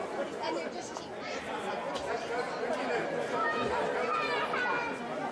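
Spectators chattering in a gymnasium: many voices overlapping at once, with no single speaker standing out.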